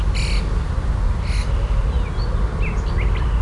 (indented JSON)
{
  "title": "Wiesenpark, Marzahn, Berlin - ambience near BVG depot, wind and birds",
  "date": "2015-05-23 18:00:00",
  "latitude": "52.55",
  "longitude": "13.58",
  "altitude": "49",
  "timezone": "Europe/Berlin"
}